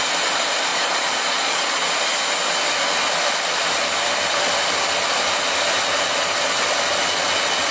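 Power grinder running with a cast metal letterpress chase held against its spinning wheel, grinding down the casting's edge: a steady, even whir. It cuts off suddenly at the end.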